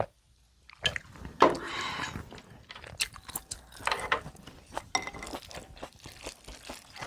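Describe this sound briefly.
Close-miked eating: chewing and mouth sounds from a mouthful of bibimbap, with irregular clicks and scrapes of a wooden spoon in a ceramic bowl as the rice is mixed.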